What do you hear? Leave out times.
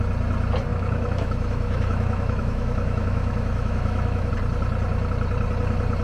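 Skid steer loader's engine running steadily as the machine is driven onto a trailer.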